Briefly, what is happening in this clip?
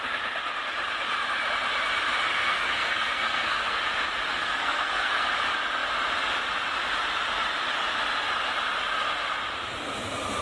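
Long container freight train hauled by an electric locomotive passing at speed: a steady loud rumble of wheels on rail with faint ringing squeal.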